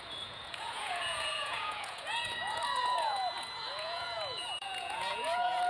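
Teenage girls' volleyball players and spectators shouting and cheering as the rally ends on the match-winning point of the third set, many high shouts rising and falling over each other. A steady referee's whistle sounds from about two seconds in.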